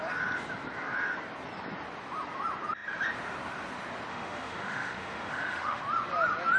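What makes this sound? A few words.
crow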